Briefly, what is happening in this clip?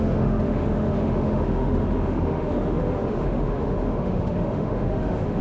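Cummins ISL inline-six diesel engine and ZF EcoLife automatic gearbox of a Bustech ADi bus running steadily, heard from the rear of the passenger cabin along with road noise.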